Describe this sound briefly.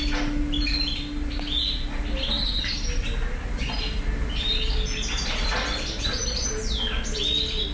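European goldfinch singing: a continuous run of fast, high twittering notes and trills with quick up-and-down sweeps, never breaking off.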